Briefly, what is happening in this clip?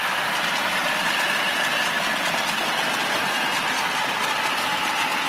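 H0-scale model train, a Piko Hobby locomotive hauling a long rake of freight wagons, running along the layout's track. It makes a steady whine with light, irregular clicking of wheels over the rail joints.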